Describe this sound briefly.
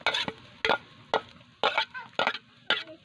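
A metal blade tapping sharply against a plastic chopping board to knock moringa leaves into a pot.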